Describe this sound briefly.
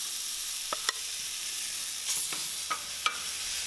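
Waffle batter sizzling steadily in a hot cast iron waffle iron.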